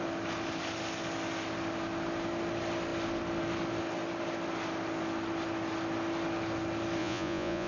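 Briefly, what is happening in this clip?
Motorboat engine running steadily at speed.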